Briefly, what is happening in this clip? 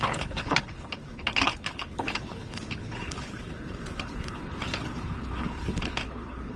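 Wet cast net being handled and cleared of fish in a canoe.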